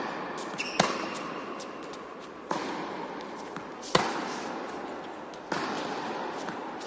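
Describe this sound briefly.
Tennis rally in an indoor hall.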